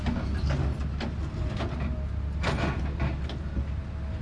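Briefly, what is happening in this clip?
Komatsu PC220 LC track excavator's diesel engine running steadily, with scattered clanks and knocks from the bucket and boom as it swings.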